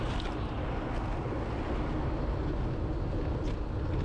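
Steady low rumble of a vehicle moving along a city street, mixed road and engine noise.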